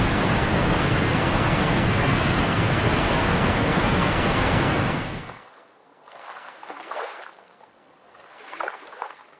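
Loud, steady rushing of water, cutting off abruptly about five and a half seconds in. After that only faint, soft swishes of water are heard.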